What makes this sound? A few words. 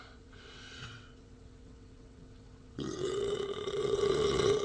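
burp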